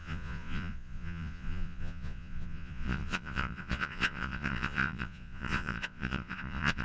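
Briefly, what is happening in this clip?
Wind buffeting an action camera's microphone over the low rumble of a mountain bike rolling down a rough, bumpy grass slope.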